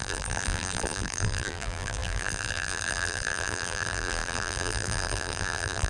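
Fishing reel being cranked to bring in a hooked bluegill: a steady whirring with scattered sharp clicks from the reel's gears.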